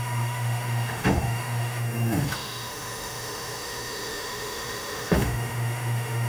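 Bactron anaerobic chamber running its sleeve cycle, pumping the air out of the arm sleeves and replacing it with nitrogen: a steady, pulsing pump hum. A sharp click comes about a second in and another near the end, with a short falling tone just before two and a half seconds in.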